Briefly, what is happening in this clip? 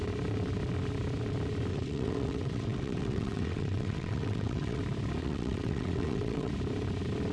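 Harsh gorenoise.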